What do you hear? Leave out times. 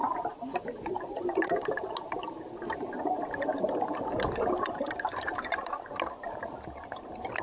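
Scuba divers' exhaled air bubbles bubbling and gurgling around an underwater camera housing.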